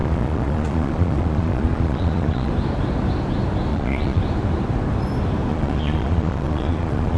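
Steady low outdoor background hum. About one and a half seconds in, a quick run of short high chirps comes at about five a second, followed by two single down-slurred chirps.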